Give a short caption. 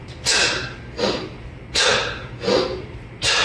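A man's sharp, forceful breaths out, one with each one-arm kettlebell swing.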